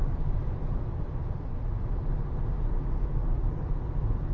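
Steady low rumble with a hiss above it, like road noise inside a moving car's cabin, picked up by a phone's microphone.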